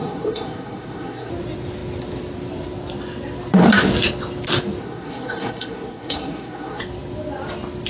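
A drinking glass set down on a table about four seconds in, the loudest sound, followed by a few short clicks of dishes and cutlery during a meal.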